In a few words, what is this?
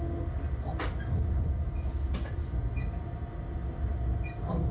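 train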